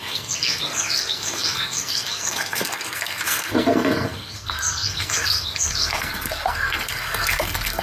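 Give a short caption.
Birds chirping faintly in two bouts of quick, short falling notes, over soft wet squishing of rice-based dog food being mixed by hand in a steel bowl.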